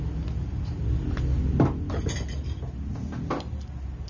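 Plates and cutlery clinking as they are moved about on a table, a few separate knocks and clinks with the loudest a bit over one and a half seconds in, over a steady low hum.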